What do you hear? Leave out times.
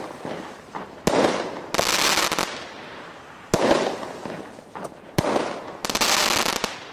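WATT 8-Ball firework cake firing its shots in quick succession.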